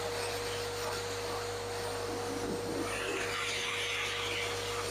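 Hose-fed dog grooming dryer running steadily, blowing air over a wet dog's coat: a steady motor whine under a rush of air, which grows louder about three seconds in.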